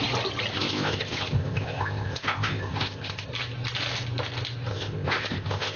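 Plastic hot dog packet crinkling and crackling as it is torn open and handled, the hot dogs pushed out onto a steel plate, over a steady low hum.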